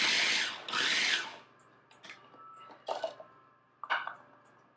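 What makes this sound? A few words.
food processor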